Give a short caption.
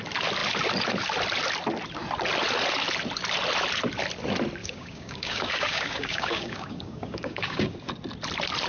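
Water splashing in repeated bursts as a hooked striped bass thrashes at the surface beside a kayak.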